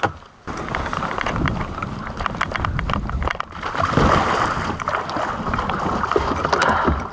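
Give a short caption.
A kayak being dragged over snow and launched onto the river: the hull scrapes and rustles, with irregular knocks and a paddle clunking against it.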